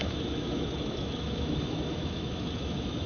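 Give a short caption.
Steady electrical hum with constant high-pitched whining tones from a parked electric train's onboard equipment.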